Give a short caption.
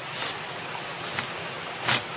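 A steady high-pitched insect trill, like a cricket's, with many short clicks and snaps scattered irregularly over it.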